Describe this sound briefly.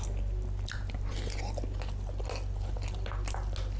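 Close-miked chewing and biting of chicken: many sharp, wet mouth clicks and smacks with crunches, and a few longer stretches of chewing noise.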